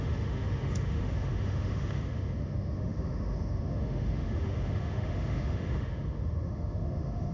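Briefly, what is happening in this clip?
Steady rumble and rush of airflow around the cockpit of a Nimbus 3DT glider climbing on aerotow, with a faint hum from the tow plane's engine ahead.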